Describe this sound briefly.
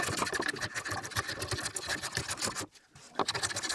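Handheld electric power tool running on wood, with a steady whine.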